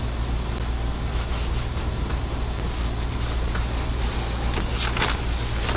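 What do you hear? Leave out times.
Pencil sketching on drawing paper.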